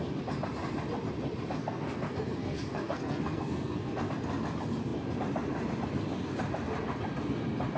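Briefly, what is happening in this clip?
Covered hopper cars of a CN potash freight train rolling past: a steady rumble with a quick clickety-clack of wheels over the rail joints.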